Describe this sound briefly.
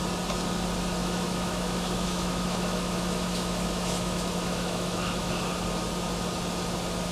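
Steady room tone: a constant low hum over an even hiss, with a few faint clicks of small objects being handled.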